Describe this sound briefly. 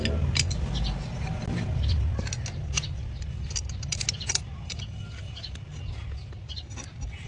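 Light metallic clicks and taps as aluminium extrusion profiles, M6 socket head screws and a hex key are handled and the frame is screwed together, over a low steady rumble.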